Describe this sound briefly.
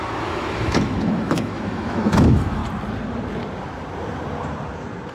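A Ford Transit Custom's sliding side door being rolled along its track and shut.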